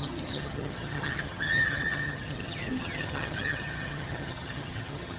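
Birds chirping and whistling in short calls, the loudest a little under two seconds in, over a faint steady high-pitched insect drone that stops near the end and a low background rumble.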